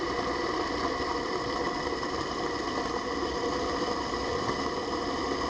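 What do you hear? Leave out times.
Dragflow submersible agitator dredge pump running underwater, heard as a steady mechanical hum made of many constant tones over a rushing noise, while its agitator stirs up seabed sediment into slurry.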